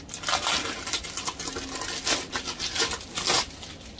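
Thin clear plastic bag crinkling and rustling in a series of irregular bursts as it is pulled open and handled.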